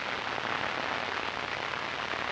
Granular textured white noise, static maybe? : An old television or radio?, scrambled communications.
This noise was created with Mother-32 and some PWM and hi-pass filtering, recorded in : Zoom H6 at -12dB.
( no extra processing )
This sound is part of the Intercosmic Textures pack
Sounds and profile created and managed by Anon